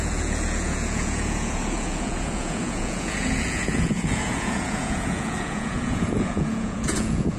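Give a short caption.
Road traffic noise: a steady rumble of passing cars and trucks on a busy street.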